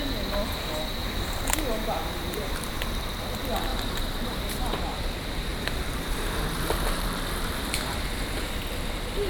199縣道4K, Mudan Township, Pingtung County - Mountain road
Beside the road, The sound of cicadas, Mountain road, Cycling team, Traffic sound